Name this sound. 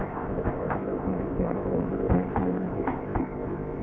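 train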